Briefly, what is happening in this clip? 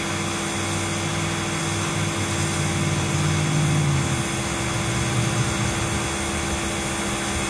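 Electric pressure washer starting up with a short rising whine when the trigger is pulled.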